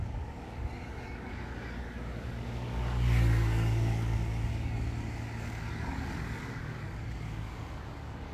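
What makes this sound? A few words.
vehicle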